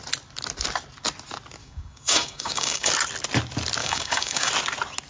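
Clear plastic packaging bag crinkling and rustling as it is handled and opened, with a few sharp clicks from the hard plastic parts inside.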